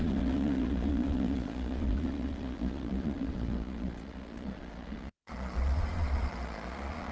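Diesel engines of a DB class 612 tilting railcar running as it pulls away, a low engine hum and rumble fading steadily as the train draws off. The sound cuts out abruptly about five and a half seconds in, then a fainter low rumble follows.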